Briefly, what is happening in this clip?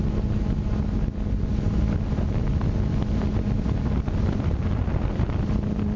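Quadcopter drone's motors and propellers buzzing steadily, heard through the camera carried on the drone itself.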